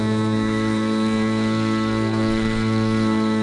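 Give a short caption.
A steady buzzing hum with many evenly spaced overtones, unchanging in pitch and level throughout.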